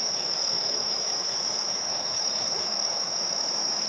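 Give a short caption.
A chorus of autumn crickets: one steady high trill that never breaks.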